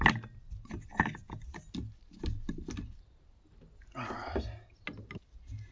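Handling noise from a chainsaw powerhead being worked on by hand: irregular clicks and knocks of plastic and metal parts, and a brief rasping rustle about four seconds in.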